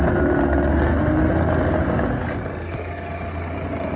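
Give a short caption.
Compact track loader's diesel engine running under load, its pitch rising and falling as it works.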